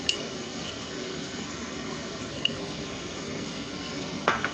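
Sweet potato (camote) wedges frying in oil with brown sugar in a nonstick pan, a steady sizzle. A few light clicks, with a small cluster of them near the end.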